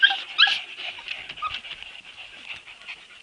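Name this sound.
puppy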